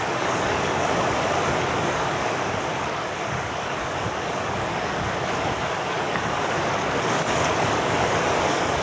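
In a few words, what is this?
ocean waves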